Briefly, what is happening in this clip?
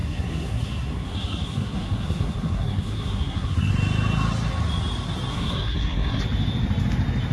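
Engine noise.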